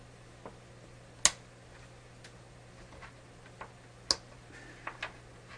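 Small sharp clicks and snaps from the parts of a partly disassembled toggle switch being handled and worked. Two louder snaps come about one and a half seconds in and a little past four seconds, with softer ticks scattered between, over a low steady hum.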